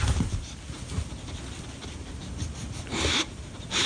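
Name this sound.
dog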